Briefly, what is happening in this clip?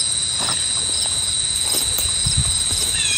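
Insects drone steadily with repeated high chirps.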